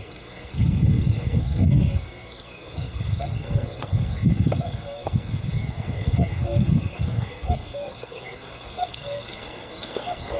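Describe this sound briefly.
A cricket chirping in a steady run of quick, evenly spaced high pulses, with the low, soft thuds of footsteps on grass coming and going in several bursts.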